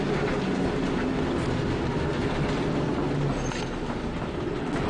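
Inside a moving Scania double-decker bus: the diesel engine running steadily under road noise, with the cabin's panels and fittings rattling. A brief high squeak comes about three and a half seconds in and again at the very end.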